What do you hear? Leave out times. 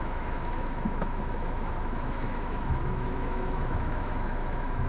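Car engine idling, heard from inside the stationary car's cabin as a steady low hum with a faint steady high tone.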